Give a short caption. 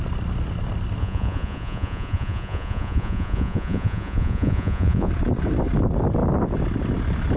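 City transit bus engine idling close by: a steady low rumble.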